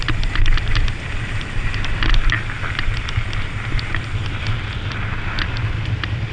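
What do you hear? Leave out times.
Trek Stache 7 mountain bike ridden over a rocky dirt trail: tyres crunching on dirt and stones, with frequent sharp clicks and rattles from the bike over bumps. Wind buffets the microphone in a constant low rumble.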